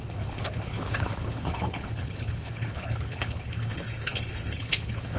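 A boat being loaded onto its trailer at a ramp: water sloshing around the hull and trailer over a steady low rumble, with scattered metallic clicks from the trailer's bow winch and strap and a louder clunk near the end.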